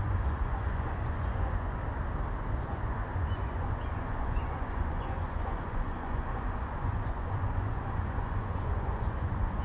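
Steady outdoor background noise with a low, fluctuating rumble, and a few faint short bird chirps a few seconds in.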